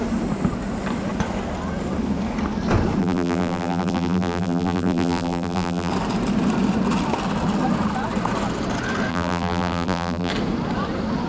Gleisdreieck, Köln - rail triangle, field ambience
Köln, Gleisdreieck, things heard on the terrace, slightly different perspective.
(Sony PCM D50 internal mics)
20 August 2015, ~20:00